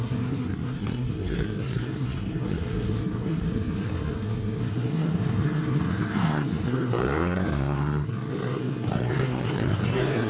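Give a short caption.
Several pit bikes racing on a dirt track, their small engines revving up and down against one another as the pack passes.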